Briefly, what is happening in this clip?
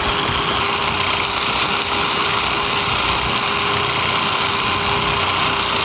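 Biax electric power scraper running steadily as its blade strokes rapidly over a cast iron machine way, with a constant hum. This is step scraping: metal is being taken off to bring one end of a boring mill saddle down to a plane.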